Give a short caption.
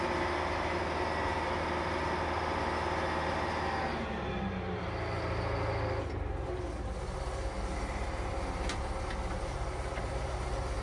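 1974 Champion road grader's old Detroit Diesel two-stroke engine running steadily as the grader drives, heard from the cab.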